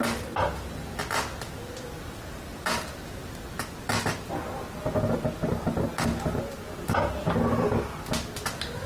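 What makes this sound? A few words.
hot oil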